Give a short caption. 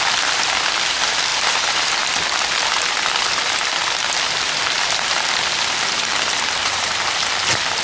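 Rain falling steadily, an even hiss.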